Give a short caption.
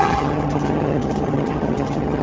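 A passenger train running along the track, heard from an open carriage door: a steady rumble of wheels on rail with clicks over the rail joints and wind noise.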